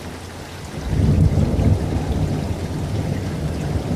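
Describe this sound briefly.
Looped background soundtrack of low rumbling noise that swells and fades.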